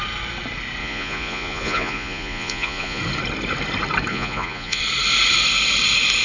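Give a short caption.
Scuba diver breathing through a regulator underwater.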